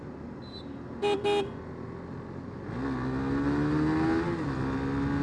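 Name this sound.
motorcycle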